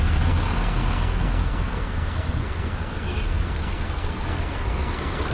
bangalor, karnataka, 24th main street
bangalore traffic noise on a sunday morning - all sorts of cars, busses, lorries, motorbikes and tricycles passing by - hooting every 20 min.
international city scapes - social ambiences and topographic field recordings